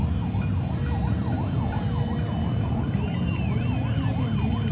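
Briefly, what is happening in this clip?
A dense street-protest crowd with many overlapping whistles and sliding, siren-like noisemaker tones over a steady low din.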